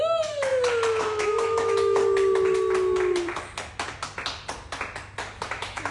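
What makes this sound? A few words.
clapping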